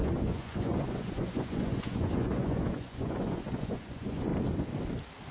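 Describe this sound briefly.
Thunderstorm downpour pouring down hard, with deep rumbling that swells and fades several times and scattered sharp ticks of drops or pellets striking close by.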